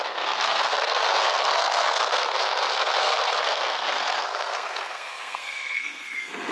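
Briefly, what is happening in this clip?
Electric RC model airplane's motor whining as it flies past.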